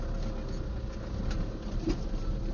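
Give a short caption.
Off-road 4x4's engine idling steadily while the vehicle stands still.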